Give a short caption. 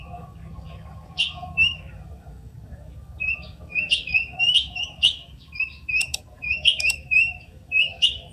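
Guineafowl calling.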